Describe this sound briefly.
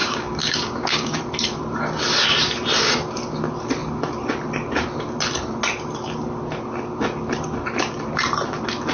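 Close-up eating sounds: biting into and chewing crispy fried chicken and pizza, with many irregular crunches and small mouth clicks and a few louder bites. A faint steady hum runs underneath.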